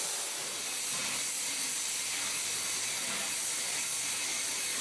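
2-8-0 steam locomotive (ex-Lake Superior & Ishpeming No. 34, now Western Maryland 734) venting steam from the top of its boiler: a steady, loud, hissing rush.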